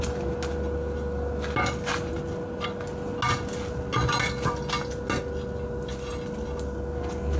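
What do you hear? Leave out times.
Scattered metallic knocks and clanks as a wheel-rim coal stove on a metal stand is handled and shifted.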